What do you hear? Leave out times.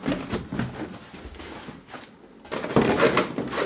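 A cardboard box being opened and unpacked: tape cut, cardboard flaps and styrofoam packing rustling and scraping in three long bursts, with a couple of sharp knocks between them.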